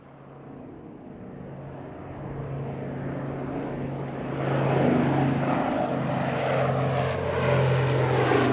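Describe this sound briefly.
Consolidated B-24 Liberator's four radial engines in a low flyby.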